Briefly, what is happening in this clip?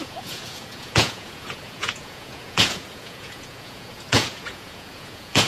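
Machete blade chopping into the frond stalks of a young oil palm.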